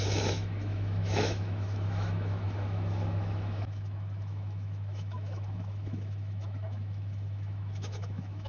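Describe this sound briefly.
Noodles being slurped from a bowl.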